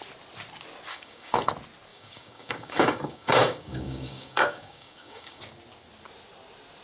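A few hollow wooden knocks and thuds as wooden frame strips are handled and set against a wooden base board. There are four or so separate knocks, the loudest a little past halfway.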